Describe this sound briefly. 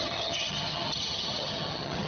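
Indoor basketball game: a ball bouncing on the wooden court amid players' and spectators' shouting, echoing in the gym.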